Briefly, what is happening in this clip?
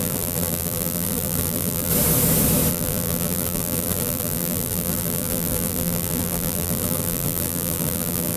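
Compressed-air paint spray gun hissing steadily as paint is sprayed onto a car body, over a steady low machine hum.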